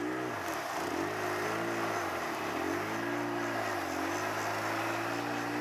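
Polaris RZR 800 side-by-side's twin-cylinder engine pulling under throttle while driving, its revs dipping and climbing again several times, then holding steadier before rising near the end.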